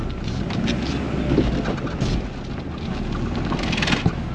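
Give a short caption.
Cabin noise of a small car driving slowly over a rough dirt track: a steady low rumble with frequent knocks and rattles as the wheels go over bumps, and a few sharper thumps.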